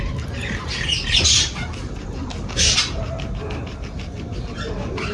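Guinea pig biting and chewing a green bean: a run of small chewing clicks, with two louder crunches about a second and a half and three seconds in.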